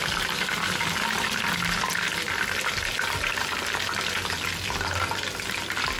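Chicken kabab pieces deep-frying in hot oil in a steel kadai: a steady, dense crackling sizzle. The pieces are fully fried and ready to come out of the oil.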